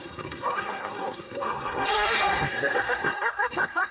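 A short, loud horn blast of about half a second, two seconds in. It is followed by a quick run of short squeaky sounds, about six a second.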